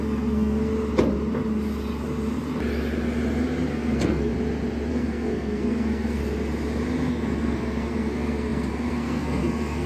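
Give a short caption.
JCB 205 NXT tracked excavator's diesel engine running steadily as it digs soil, with a few sharp knocks scattered through as the bucket and arm work.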